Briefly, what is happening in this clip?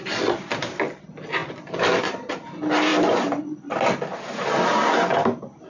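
Cardboard packaging being handled: a black inner box sliding out of its white cardboard sleeve, with a run of scraping rubs and a few light knocks.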